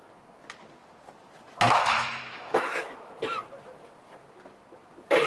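Centrefire pistol shots from several shooters on an outdoor range, each with a sharp crack and a short echo. The loudest comes a little under two seconds in, two lighter shots follow within about a second and a half, and another loud shot comes near the end.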